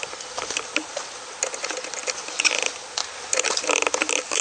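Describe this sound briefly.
Scattered, irregular light clicks and taps from the person filming: handling of the hand-held camera and steps on the asphalt while walking around the car.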